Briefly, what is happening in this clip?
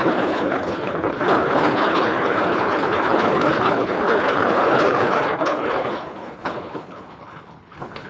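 A vehicle driving along a wet, muddy dirt road, its tyres splashing and churning through mud and water.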